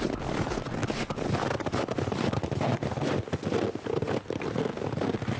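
Footsteps crunching through dry snow, with irregular crackling steps.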